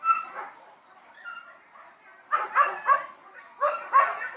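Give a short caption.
Dogs barking.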